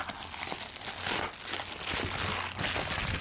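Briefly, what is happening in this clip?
Plastic bubble mailer being handled and opened by hand: a run of plastic rustles and sharp crackles.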